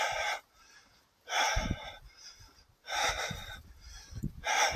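A man breathing hard, out of breath after running, with a loud breath about every second and a half.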